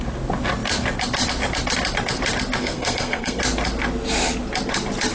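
Contact cleaner hissing briefly from a spray can through a straw nozzle, then a long run of quick, irregular clicks from the oscilloscope's switches being worked to spread the cleaner over their dirty contacts. A second short hiss of spray comes about four and a half seconds in.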